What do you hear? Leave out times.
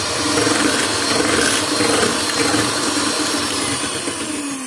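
Electric hand mixer whipping a milk-and-powder mixture into stiff cream in a glass bowl.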